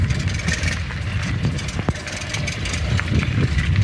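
Cruiser bicycle with a wire basket rattling over a bumpy gravel road: a steady low rumble with scattered clicks and knocks.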